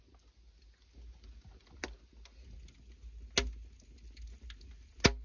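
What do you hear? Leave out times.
Wood fire crackling and popping in a cob and brick wood-fired oven, with sharp snaps scattered throughout.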